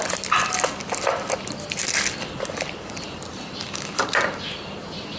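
Handling noise from a hard-shell camera carrying case: small clicks, taps and rustles as fingers work at the camera and fittings inside it. It is busiest in the first couple of seconds, with another short burst about four seconds in.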